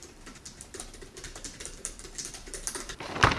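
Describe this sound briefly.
Typing on a computer keyboard: irregular quick key clicks.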